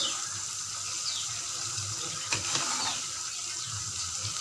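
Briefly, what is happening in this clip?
Blended chili paste (sambal) sizzling as it fries in an aluminium wok, while a metal spoon stirs it, with scattered clicks and scrapes of the spoon against the pan.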